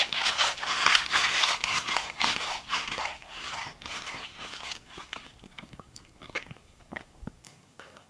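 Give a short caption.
Packaging crinkled and torn.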